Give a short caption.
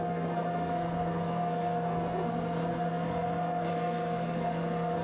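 Roller coaster chain lift running with a steady mechanical drone as the train is hauled up the lift hill.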